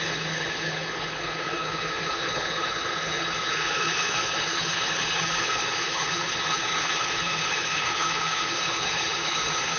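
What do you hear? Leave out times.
Aircraft engine heard from inside the cockpit during a takeoff roll: a steady whine of several high tones over a rushing noise.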